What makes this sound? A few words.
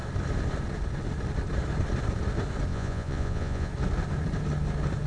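car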